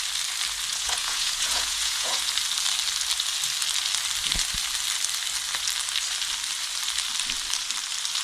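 Chicken, vegetables and boiled noodles sizzling in a hot nonstick wok while being tossed and mixed with metal tongs, a steady crackling hiss. A couple of louder knocks come about halfway and near the end.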